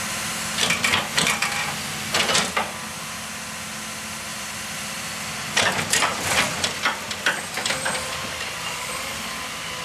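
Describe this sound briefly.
Caterpillar 312E excavator's four-cylinder diesel running steadily with a constant whine while the boom, bucket and upper structure are worked.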